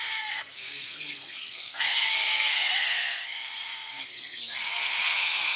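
Parrot screeching in long harsh calls: a short one at the start, then a long call from about two seconds in, and another starting near the end.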